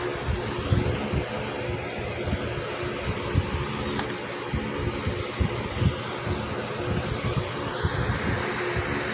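Steady mechanical hum with a rushing noise, like a running fan, broken by scattered soft low bumps.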